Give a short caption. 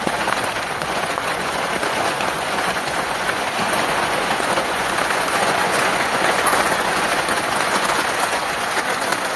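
Steady rain falling, an even, continuous hiss.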